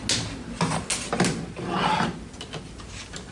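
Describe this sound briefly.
Irregular light clicks and rustling as multimeter test leads are unwound and handled, with a few sharper clicks among them.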